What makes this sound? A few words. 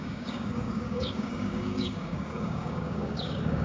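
garbage truck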